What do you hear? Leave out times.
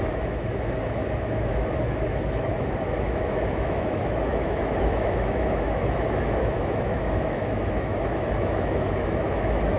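Running noise inside a passenger car of a JR East E233 series 7000 electric train at speed: a steady rumble of wheels on rail.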